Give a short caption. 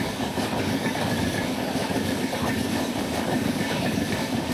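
Indian Railways locomotive horn sounding a short blast.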